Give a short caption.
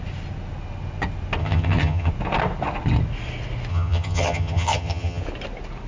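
Front door being pulled shut and its brass knob handled: a series of knocks and latch clicks.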